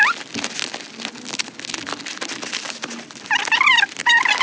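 A parcel's brown paper and plastic tape wrapping being picked at and torn open by hand, a dense irregular crinkling and crackling. A few short high squeaks sound near the end.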